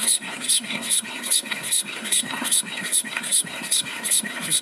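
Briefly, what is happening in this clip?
Engraving machine cutting a picture or message into a stainless steel necklace pendant.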